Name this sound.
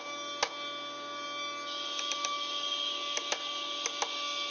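chisel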